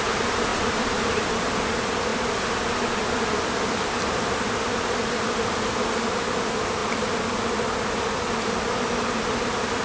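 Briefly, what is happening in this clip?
Honey bees buzzing around an opened hive: a steady, even hum of many bees that holds unchanged throughout.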